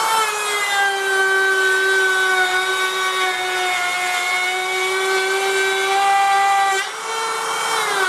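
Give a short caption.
Makita cordless trim router running as it cuts along the joint of a laminate floor board, its whine dipping a little in pitch under load.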